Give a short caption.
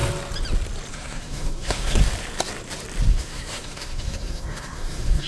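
Dry bread crumbs rustling and crunching as potato patties are pressed and turned in them by hand, in irregular scratchy strokes.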